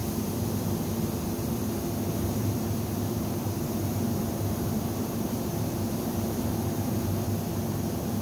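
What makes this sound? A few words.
spray gun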